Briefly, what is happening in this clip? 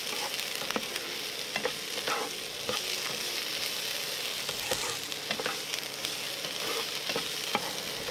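Minced onion, garlic and ginger sizzling in oil in a nonstick frying pan while a plastic spatula stirs and scrapes them, with frequent clicks of the spatula against the pan.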